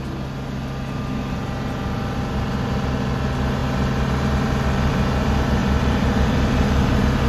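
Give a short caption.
TYM compact tractor's diesel engine running steadily with its rear snowblower attachment throwing snow, growing gradually louder as the tractor comes closer.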